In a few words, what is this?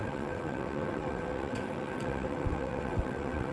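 machine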